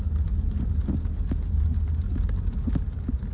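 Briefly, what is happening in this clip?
A car driving on wet city streets in the rain: a steady low rumble of engine and tyres, with scattered ticks of raindrops throughout.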